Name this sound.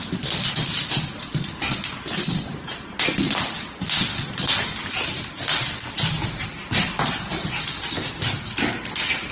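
dog claws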